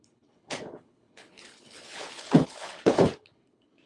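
A clear plastic bag rustling and crinkling as it is shaken out and emptied of clothes. There are two sharp thuds near the end, about half a second apart.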